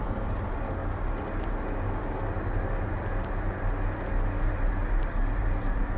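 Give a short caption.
Dense, steady noise drone from a heavily processed experimental ambient track.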